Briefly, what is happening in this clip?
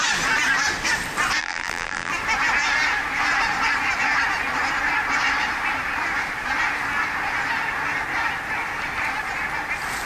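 A flock of geese flying overhead, many birds honking at once.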